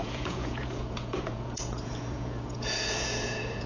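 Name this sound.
laptop keyboard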